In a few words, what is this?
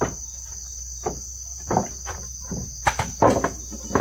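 wooden planks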